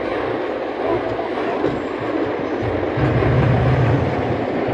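Diesel engine of a loaded dump truck running as the truck drives slowly over dirt, its low drone growing louder about three seconds in.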